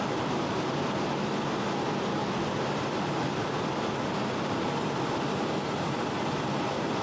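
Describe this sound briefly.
Steady cabin noise of a Boeing 757 airliner on approach: the jet engines and the air rushing past the fuselage, heard from a window seat over the wing.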